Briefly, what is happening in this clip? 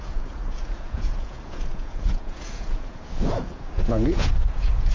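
Footsteps of people walking on paved ground, over a steady low rumble on the microphone.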